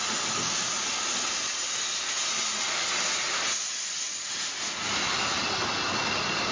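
Steady hiss of steam from MSC 0-6-0 side-tank steam locomotive No. 67, easing for a moment about three and a half seconds in.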